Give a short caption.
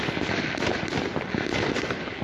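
Fireworks and firecrackers going off all around in a dense, continuous barrage of bangs and crackling.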